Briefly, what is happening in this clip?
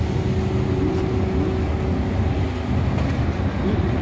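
Diesel train engine idling steadily.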